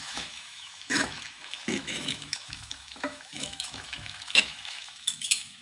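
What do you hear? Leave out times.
Spaghetti and meatballs in a creamy sauce being stirred and tossed with a utensil in a nonstick frying pan: quick clicks and scrapes over a low sizzle.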